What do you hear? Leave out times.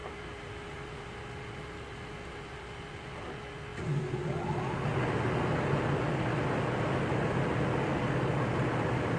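A few light metal clicks of feeler gauge blades against a steel straight edge laid on a rotary engine's iron plate.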